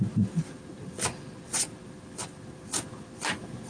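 A deck of oracle cards being shuffled by hand for a reading: a few soft handling knocks, then a run of faint, sharp card clicks about every half second.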